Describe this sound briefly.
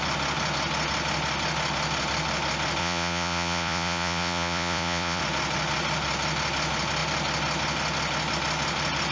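International MaxxForce 10 9.3-litre inline-six turbo diesel idling steadily in a bucket truck.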